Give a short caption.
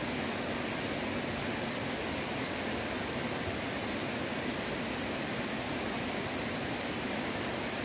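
Small waterfall pouring over a stone weir into a river pool: a steady rush of falling water.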